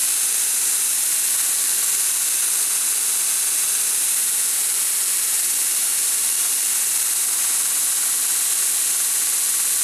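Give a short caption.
Belt grinder grinding a steel dagger blade.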